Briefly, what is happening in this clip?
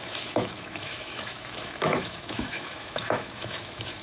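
Chicken curry sizzling in a metal pan with its sauce cooking down, under a steady hiss. A wooden spoon stirs it, knocking and scraping against the pan many times.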